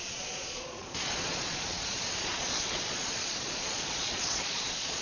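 Paint spray gun hissing steadily as it sprays white paint onto a casket. The hiss steps up louder about a second in.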